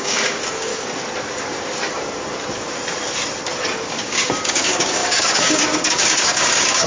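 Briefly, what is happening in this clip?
Slag ladle wagons rolling slowly on rails, their wheels, bogies and couplings clanking and knocking irregularly, with short squeals from the wheels.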